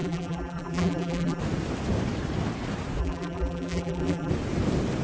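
Strong wind buffeting the microphone in a steady low rumble, over waves breaking and washing up in the surf.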